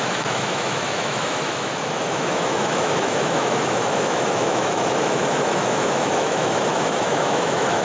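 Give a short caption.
Several low waterfall cascades spilling into a pool.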